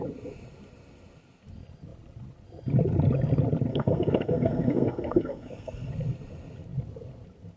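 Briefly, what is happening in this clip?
Scuba diver breathing underwater through a regulator.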